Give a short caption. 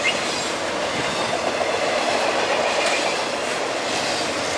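Intermodal freight cars, double-stack containers and trailers on flatcars, passing close at speed: a steady rush of steel wheels on rail with rapid clickety-clack over the joints.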